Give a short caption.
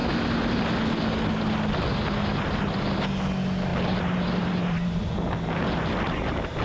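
A motorcycle engine running under way, with wind rushing past.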